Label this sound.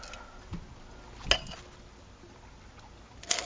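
camping stove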